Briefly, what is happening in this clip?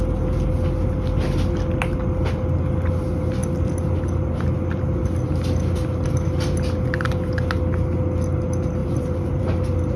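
Domestic cat eating dry kibble from a bowl: scattered small crunches and chewing over a steady low hum.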